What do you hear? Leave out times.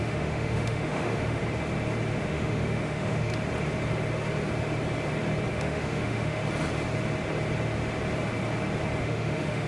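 A steady, unchanging machine hum: a low drone with a couple of thin, steady whining tones above it and a constant hiss.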